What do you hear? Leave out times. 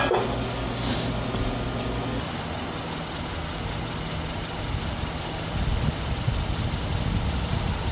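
Popcorn poured from a scoop into a paper tub: several rustling pours.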